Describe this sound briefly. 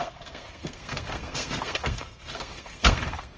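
Metal ratchet-strap buckles and strap webbing rattling and clicking as the straps are worked, with knocks and footsteps on the crated load.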